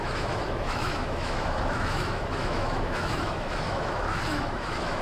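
John Deere 6155R tractor's six-cylinder diesel engine running with the John Deere C440R baler-wrapper working behind it, heard from inside the cab: a steady drone with a faint regular pulse about once a second.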